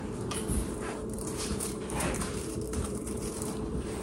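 Handheld manual can opener being worked around the rim of a can, giving a few faint, irregular clicks.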